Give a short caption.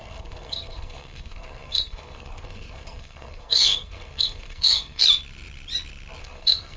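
Rosy-faced lovebirds giving short, sharp, high chirps at irregular intervals.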